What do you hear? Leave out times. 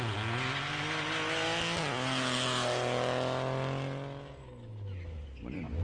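Several rally cars race past one after another at full throttle. Their engines rev high, drop back at gear changes and climb again. The pitch swoops down sharply as each car goes by.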